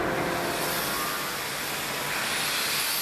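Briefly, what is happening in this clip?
Handheld electric angle grinder running, its abrasive disc grinding the centre of a steel disc harrow blade with a steady hiss.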